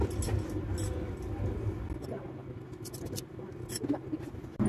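Scattered light clicks and rustles of hands handling plastic containers and bags, over a low steady room hum.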